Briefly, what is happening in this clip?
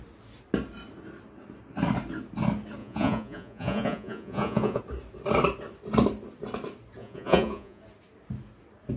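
Large steel tailor's scissors cutting through folded cloth.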